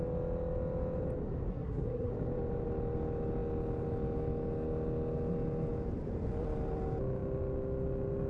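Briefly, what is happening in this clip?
Motorcycle engine pulling through the gears.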